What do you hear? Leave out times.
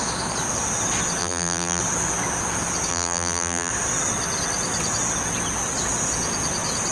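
Open-field ambience: birds chirping here and there over a steady high-pitched insect trill and a constant background hiss.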